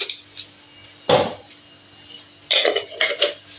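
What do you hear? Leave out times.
Scattered light clicks and knocks, about a dozen, of kitchen utensils and containers being handled around a stainless steel mixing bowl, over a faint steady hum.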